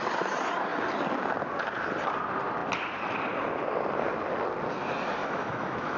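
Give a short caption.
Ice hockey skates scraping and gliding on rink ice, a continuous rushing noise with small scuffs and ticks.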